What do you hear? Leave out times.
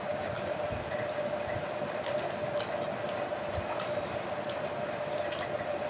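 Close-up wet chewing and lip-smacking while eating fried chicken pakora by hand, with irregular sharp mouth clicks, over a steady background hum.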